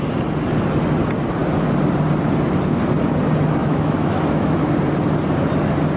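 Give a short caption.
KRL KfW i9000 electric multiple unit pulling into the platform and braking to a stop.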